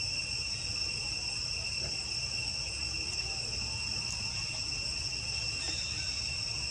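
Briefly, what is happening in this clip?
Steady shrill chorus of insects droning at several fixed pitches.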